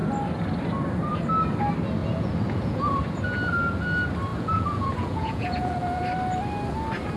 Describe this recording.
Binaural recording of following a trail of a mysterious flute player in the Nantes Botanic Garden, Sony PCM-D100, Soundman OKM